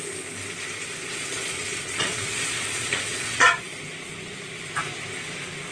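Chopped tomatoes and onions sizzling in hot oil in a steel kadai, a steady frying hiss. A few short metal clinks of the spatula and utensils against the pan, the loudest just past halfway.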